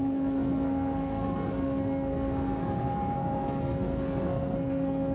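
Steady machinery hum aboard a ship at anchor stations: one strong low tone with fainter higher tones above it, over a rough low rumble.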